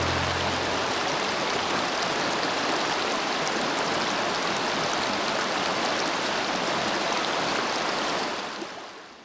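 River water rushing steadily, fading out near the end.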